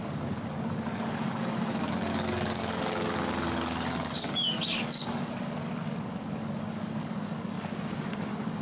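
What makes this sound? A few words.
birds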